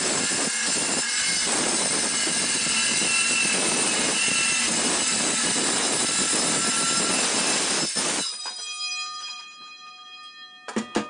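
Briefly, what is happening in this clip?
Makita DCS551Z 18 V cordless metal-cutting circular saw cutting 8 mm steel plate. A few light handling clicks come first.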